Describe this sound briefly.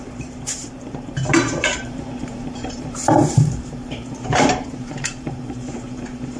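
Dishes and serving utensils clattering as food is dished up from pots onto a plate.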